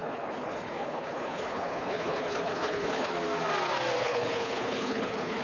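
A pack of NASCAR Nationwide Series stock cars' V8 engines running at racing speed. About halfway through, one engine note falls steadily in pitch over a couple of seconds.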